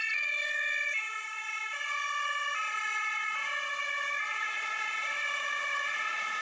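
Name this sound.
siren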